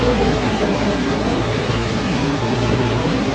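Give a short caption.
Wooden water taxi's inboard engine running under way, with a steady rush of water and wind.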